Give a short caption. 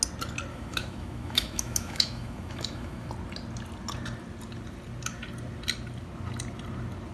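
Chewing gum close to the microphone: a steady run of irregular sharp clicks and smacks.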